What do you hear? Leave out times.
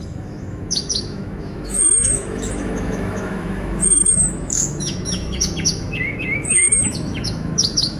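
Caged orange-headed thrush singing continuously.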